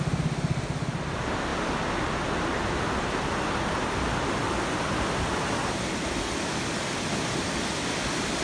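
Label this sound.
weir water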